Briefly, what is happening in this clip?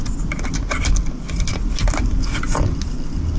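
Small metal screws and a precision screwdriver clicking and scraping as they are handled in a plastic bowl and worked into a dash-cam mounting bracket. The light clicks are scattered.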